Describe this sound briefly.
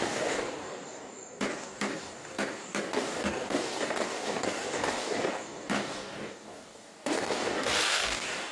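A 'Harder!' consumer firework cake firing: quick runs of sharp launch thumps and bursting reports in clusters of several shots, with crackling between them.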